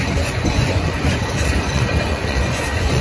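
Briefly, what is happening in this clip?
Loaded freight wagons rolling past: a steady rumble of wheels on rail with an irregular clatter of wheels over rail joints and a faint high squeal from the wheels.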